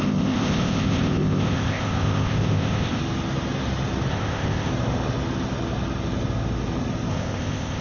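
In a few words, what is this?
truck engine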